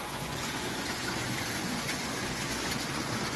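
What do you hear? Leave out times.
Buco O-scale tinplate electric model locomotive running on track: a steady motor and wheel rumble that grows gradually louder, with a few sharp clicks.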